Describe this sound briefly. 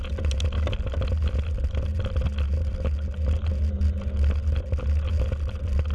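Wind rumbling on the microphone of a handlebar-mounted action camera on a mountain bike riding over a dirt and sandy track, with steady tyre noise and frequent small rattles and clatters from the bike and mount.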